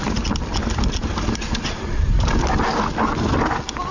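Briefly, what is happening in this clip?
Specialized Enduro mountain bike descending a dirt trail.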